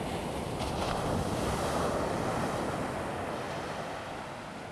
前洲子, 淡水區, New Taipei City - the waves
On the beach, Sound of the waves
Zoom H2n MS+XY